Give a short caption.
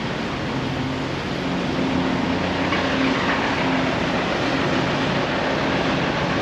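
Steady mechanical noise of a busy city street and construction site, with a constant low hum from machinery or traffic.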